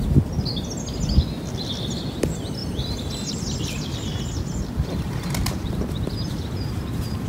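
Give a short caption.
Small birds singing, many short chirps and trills, over a steady low background rumble.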